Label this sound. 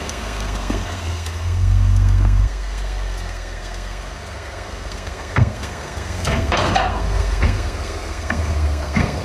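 car engine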